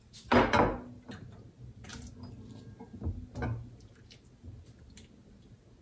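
A ceramic bowl set down with a sharp clack on a stone countertop about half a second in, then light clicks and a couple of soft knocks of chopsticks against the bowls as cooked udon noodles are lifted and shared out.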